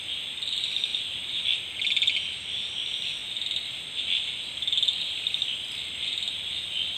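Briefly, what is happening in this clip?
Dense night chorus of crickets and other insects, with frogs among them: a high, unbroken trilling that pulses unevenly.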